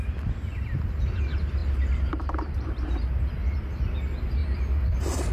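Steady low rumble of wind on the microphone, with birds chirping faintly. There is a brief clatter about two seconds in and another near the end, as a power cord's plug is pushed into the AC outlet of a Jackery 240 portable power station.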